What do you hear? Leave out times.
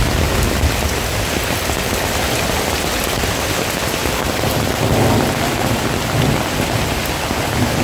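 Heavy rain falling steadily, with low rumbles of thunder swelling and fading several times.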